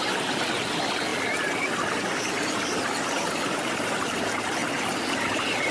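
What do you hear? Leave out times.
River water flowing over rocks: a steady rush with trickling and splashing, even in level throughout.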